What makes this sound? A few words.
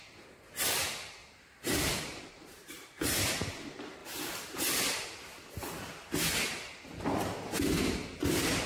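martial artist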